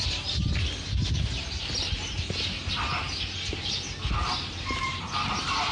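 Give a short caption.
Many birds calling at once.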